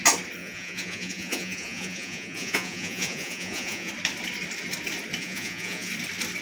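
Hailstones falling over a roof with a steady hiss, a few striking close by as sharp, scattered clicks.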